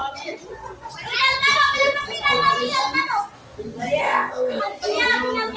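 Raised, high-pitched voices talking and calling out, in two long stretches with a short lull in the middle.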